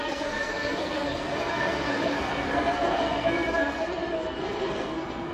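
Empty coal train rolling past: steel cars on the rails with a steady squeal from the wheels, then the rear distributed-power locomotive going by about two and a half to three and a half seconds in, loudest there. After that the sound fades as the train draws away.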